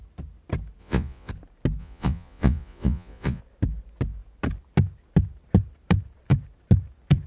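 A hand-held stone striking hard, dry clay soil again and again to break it up: a steady rhythm of sharp knocks, about two and a half a second, each with a dull thud beneath it.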